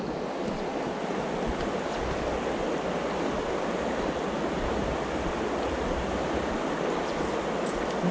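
Shallow mountain stream running over a stony riffle: a steady rushing of water.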